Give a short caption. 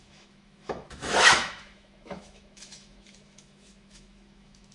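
Wooden hand plane pushed along a board, taking shavings.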